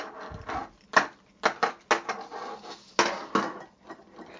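A series of sharp metallic clicks and clinks from a shock pump and dropper post being handled, with a brief hiss of air escaping from the shock pump's hose.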